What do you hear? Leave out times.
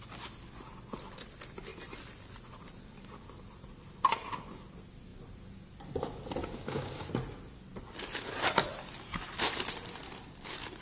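Cardboard watch boxes, paper inserts and plastic wrapping being handled and opened.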